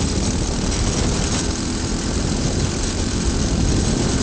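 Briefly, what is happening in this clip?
Briggs & Stratton four-stroke single-cylinder kart engine running hard at racing revs, heard onboard with rushing wind over the microphone.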